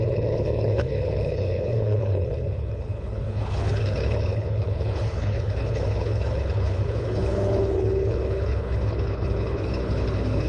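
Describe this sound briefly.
Exhaust note of a cammed Camaro SS V8 with an MBRP exhaust, running under way.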